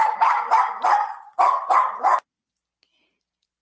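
A dog barking about seven times in quick succession, stopping about two and a half seconds in.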